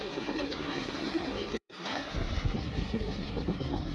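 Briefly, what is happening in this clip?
Steady hum of plastic-moulding machinery running.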